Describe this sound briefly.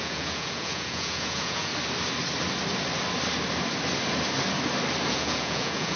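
Loaded iron-ore gondola wagons of a heavy freight train rolling past: a steady noise of steel wheels running on the rails.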